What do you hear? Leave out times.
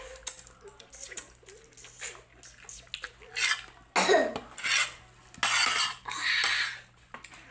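Close-up eating sounds from a hand-eating mukbang: chewing, lip smacks and wet mouth clicks as rice and meat are eaten by hand and the fingers are sucked.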